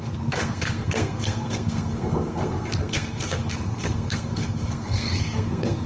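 A deck of tarot cards being shuffled by hand: a faint, uneven run of quick papery clicks, with a sharper snap near the end.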